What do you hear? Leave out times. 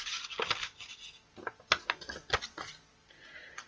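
Paper rustling as a small paper envelope is handled and fingers rummage among folded paper slips inside to draw one out, with a few light clicks.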